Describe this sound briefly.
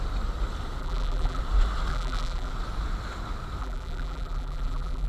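Whitewater rapids of a mountain river rushing steadily, with a deep rumble of wind buffeting the microphone.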